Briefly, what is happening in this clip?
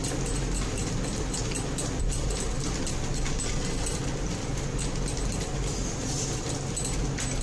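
Arsa pitha, rice-flour and jaggery dough, deep-frying in hot oil: a steady sizzle with frequent irregular crackles and pops of spitting oil.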